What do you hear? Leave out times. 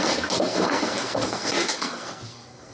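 Handling noise from unpacking an electric pressure washer: a cardboard shipping box flexing and scraping, plastic parts knocking and rattling, and plastic bags rustling, in irregular bursts with a few short pauses.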